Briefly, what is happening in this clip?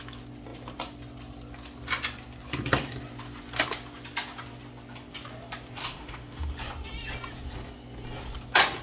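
Light scattered clicks and taps from hands working with a hot glue gun and craft materials.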